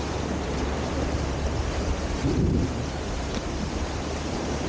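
Wind buffeting the microphone: a steady low rumble and hiss, with a stronger gust about two and a half seconds in.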